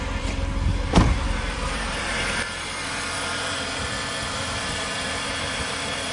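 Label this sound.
car engine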